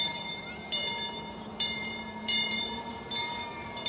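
Miniature train's locomotive bell ringing, six even strokes about every three-quarters of a second, each stroke ringing out and fading, over a steady low hum from the passing train.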